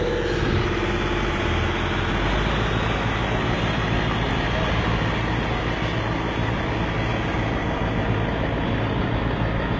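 A fishing boat's engine running steadily, a constant low hum under broad machine noise.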